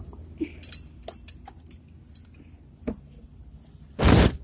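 Handling noise from a moving phone: a sharp knock, a few light clicks and clinks, then a brief loud rustle about four seconds in.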